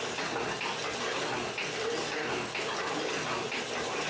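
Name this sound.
metal shaper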